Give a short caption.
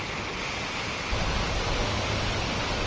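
Multnomah Falls: the steady rush of a tall waterfall, a dense hiss of falling and splashing water.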